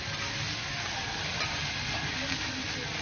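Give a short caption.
Yakisoba noodles and cabbage sizzling on a hot iron teppan griddle, with two metal spatulas scraping and tossing them across the plate.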